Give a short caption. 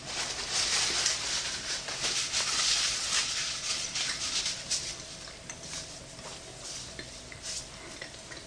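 Someone eating crisp air-fried bacon.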